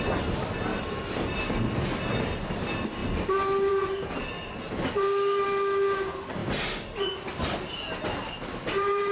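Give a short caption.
Steam locomotive whistle sounding three blasts, the last one the longest, over the rumble and clatter of the passenger coach rolling on the rails.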